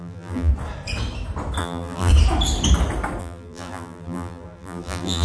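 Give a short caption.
Table tennis ball clicking off bats and the table in a rally, with more ball clicks from other tables, a few short high squeaks and a murmur of voices.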